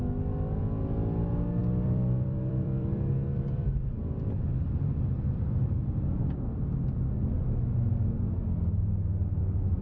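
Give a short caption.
BMW M6 E63's 5.0-litre V10 heard from inside the cabin under hard acceleration.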